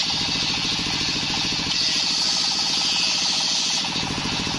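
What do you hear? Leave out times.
Belt-driven table circular saw running steadily, its large blade ripping waru (sea hibiscus) planks into strips.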